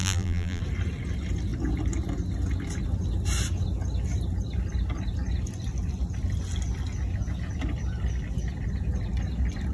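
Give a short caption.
Water poured from a plastic jug through a cloth filter into a knapsack sprayer tank, trickling as the tank fills. The cloth strains out sand so the sprayer's pump does not clog.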